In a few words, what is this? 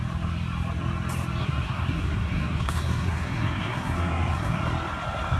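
engine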